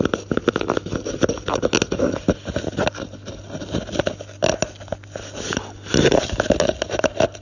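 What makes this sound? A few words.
cardboard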